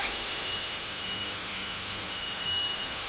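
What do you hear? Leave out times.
Festool OF2200 plunge router running at speed as it cuts a dado in plywood along a guide rail: a steady high whine over a hiss.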